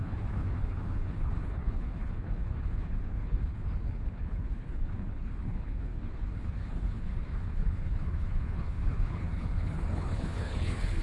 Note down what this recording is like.
Walking through the park, Frogs sound, Tennis sounds